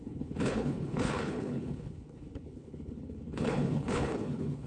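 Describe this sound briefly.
Yamaha YZ426F four-stroke single-cylinder dirt bike engine holding a steady idle after a carburetor clean and valve adjustment.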